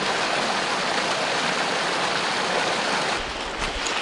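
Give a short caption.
Flowing water rushing steadily, a stream's even noise that changes abruptly in level and tone a few times.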